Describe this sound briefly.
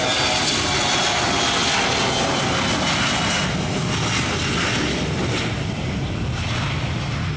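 Airliner engines running loud.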